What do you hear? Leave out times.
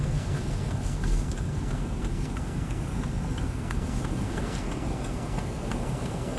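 Steady low rumble of a car's engine, tyres and wind heard from inside the cabin while driving.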